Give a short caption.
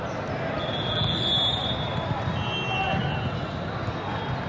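Indoor volleyball game sounds in a large hall: a hubbub of players' and spectators' voices, shoes squeaking on the court, and the ball being struck and bouncing a few times.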